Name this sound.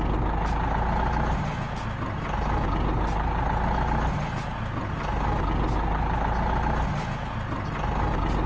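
truck engine sound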